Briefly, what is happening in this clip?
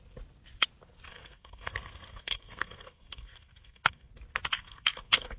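Small metal clicks and clinks as a screwdriver backs out tuner screws and the tuners are pulled off a guitar headstock.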